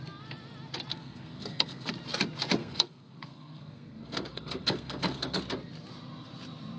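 Off-road vehicle running slowly under a low engine hum, with two bursts of rapid clicks and knocks.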